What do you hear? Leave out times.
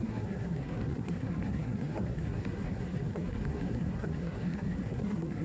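A steady low rumble under a haze of faint crackling ticks.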